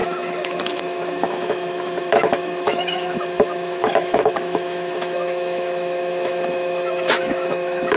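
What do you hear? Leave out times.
Sharp clicks and taps of an opened smartphone's plastic housing being handled and set down on a hard table, over a steady electrical hum.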